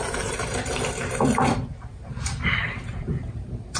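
Coffee slurped from a small ceramic cup, drawn in noisily with air as in a tasting, ending in a short sharp sound about one and a half seconds in. A fainter breath follows, and a light knock near the end as the cup is set down on the wooden table.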